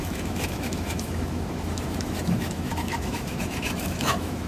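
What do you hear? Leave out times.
Fillet knife scraping and sawing through a mangrove snapper fillet against a plastic cutting board, the blade working between flesh and skin. A steady low hum runs underneath, with a few light clicks and knocks.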